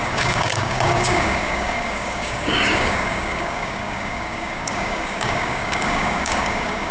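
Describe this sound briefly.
Small screwdriver backing out the screws that hold a laptop's wireless card, with irregular light clicks and taps of metal on the screws and plastic chassis over a faint steady hum.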